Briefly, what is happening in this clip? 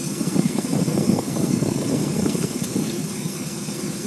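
Steady drone of a gillnet boat's engine and hydraulic net reel as the net is hauled in, with a hiss over it that drops out briefly a few times.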